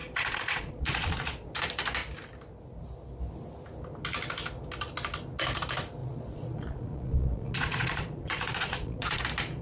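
Typing on a mechanical keyboard in short rapid bursts of key clacks, with brief pauses about a third of the way in and again past the middle.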